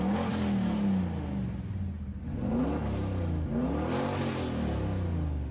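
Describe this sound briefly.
Turbocharged 5.0-litre Ford 302 V8 in a BMW E36 M3, warm, revved from idle in quick blips: two rises and falls, a pause at idle.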